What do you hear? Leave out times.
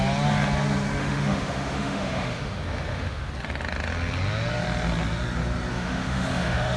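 An engine running with a steady pitched hum whose pitch rises and falls slowly several times, as with changes of speed.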